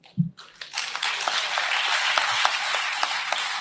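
Audience applauding, starting about half a second in after a brief hush and then going on as a steady patter of many claps.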